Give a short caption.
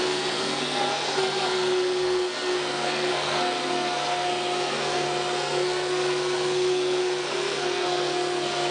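Disc-type ATC CNC router running: its high-speed spindle gives a steady whine over a continuous mechanical hum.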